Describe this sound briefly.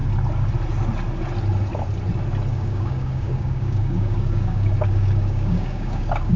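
Water trickling and sloshing over a steady low hum, with a few faint clicks.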